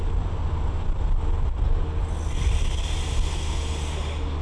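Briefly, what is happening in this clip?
Metro-North M8 electric multiple unit moving slowly past, with a steady low rumble and hum.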